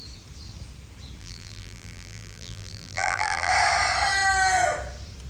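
A rooster crows once, about two and a half seconds in, a call of just under two seconds that drops in pitch at the end. Faint small-bird chirps sound in the background.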